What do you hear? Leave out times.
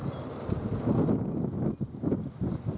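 Wind buffeting the microphone outdoors, a low rumbling noise that gusts louder and softer.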